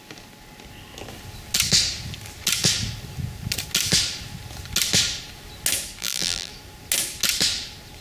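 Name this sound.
airsoft pistol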